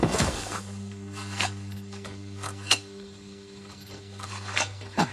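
A low steady hum with a few higher sustained tones that come and go, under scattered soft clicks and rustles.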